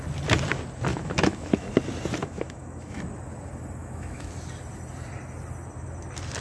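A quick run of crinkles and clicks, as from handling the sandwich in its paper wrapper, starting about half a second in and lasting some two seconds, over a steady low hum.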